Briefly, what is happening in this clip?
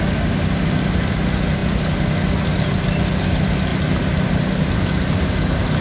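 A steady low mechanical hum from a running motor, holding an even drone without change.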